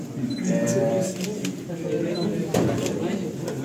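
People talking in the background, with a few sharp clicks and one louder knock about three quarters of the way through.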